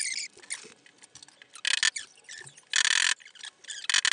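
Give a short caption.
Hammer driving small nails into a furniture panel: a long, irregular run of sharp metallic strikes, some with a short ring.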